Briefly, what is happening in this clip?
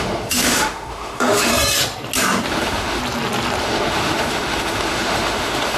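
A spatula clattering and scraping against an aluminium kadai as a spinach curry is stirred, in a quick irregular run of knocks.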